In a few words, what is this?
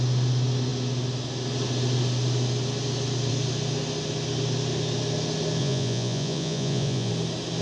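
jet engine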